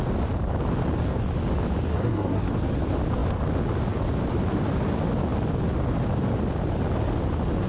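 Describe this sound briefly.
Steady low rumble of wind and tyre noise from a car cruising at about 113 km/h, with strong wind buffeting the microphone.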